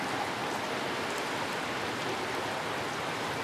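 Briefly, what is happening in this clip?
Heavy rain falling on a station platform and railway tracks, a steady hiss.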